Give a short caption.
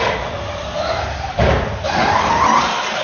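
Electric RC short course truck with a brushless motor, whining up and down in pitch as the throttle is worked, with several sharp knocks as the truck hits bumps and the track surface.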